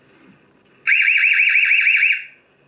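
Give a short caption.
Tamper alarm of an EZVIZ DB2 Pro video doorbell, set off by taking the doorbell off its bracket.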